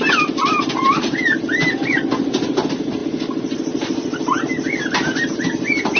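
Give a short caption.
Puppies squeaking and whining in many short rising-and-falling cries as they nurse, with small clicking sounds, over a steady low drone.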